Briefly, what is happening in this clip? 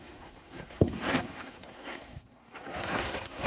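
Plastic tarp rustling and crinkling in irregular bursts as it is tugged on a snow-covered grill.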